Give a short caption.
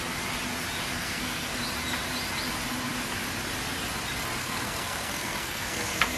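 Large vertical band sawmill running steadily as a timber slab is fed along its table past the blade, with a few sharp knocks of wood being handled.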